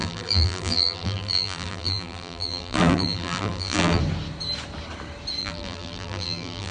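Heavy steel toolbox set down on a wooden floor: two sharp knocks about a second apart, the second louder.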